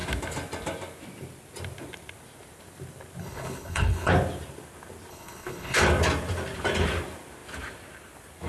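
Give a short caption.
Rabbits in a wire cage rustling through hay and long green stems as they feed, with knocks and rattles against the cage, in several bursts.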